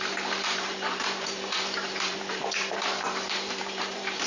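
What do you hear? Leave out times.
Chewing fresh strawberries.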